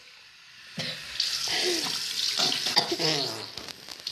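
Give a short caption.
Bathroom sink tap running into the basin while a boy cups water in his hands and rinses soap out of his mouth, with a few short voice sounds.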